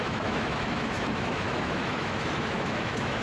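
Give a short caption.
Steady rain noise, an even hiss with no let-up.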